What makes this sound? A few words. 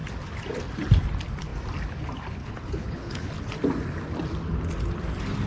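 engine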